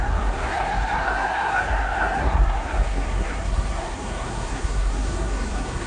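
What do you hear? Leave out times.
Recorded rain-and-thunder intro of a live rock concert: a steady hiss of rain.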